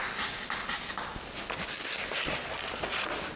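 Chalk writing on a blackboard: faint scratching strokes with a few light taps.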